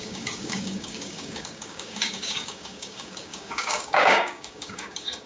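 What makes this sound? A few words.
kitchen utensils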